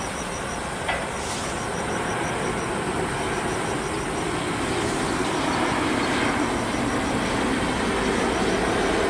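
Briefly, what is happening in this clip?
Jet engine noise of a Boeing 737-800's CFM56-7B turbofans as the aircraft flares and touches down.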